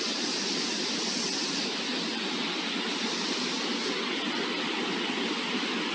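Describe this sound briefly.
Water rushing steadily through an open dam spillway gate and pouring into the river below, a constant noise of falling white water.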